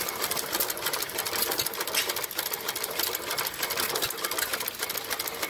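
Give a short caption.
Antique Domestic stationary gas engine running with its attached pump, a steady rapid mechanical clatter.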